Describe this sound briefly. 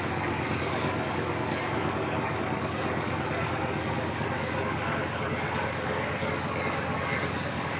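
Diesel inboard engine, an RF-10 (Nissan V10), of a new wooden skipjack fishing boat, running under way on its trial run.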